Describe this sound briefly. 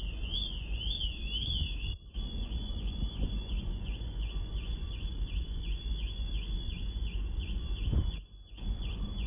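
Car alarm sounding.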